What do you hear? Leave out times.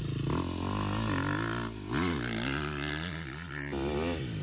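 A dirt bike's engine being ridden hard, its pitch rising and falling several times as the throttle is opened and closed.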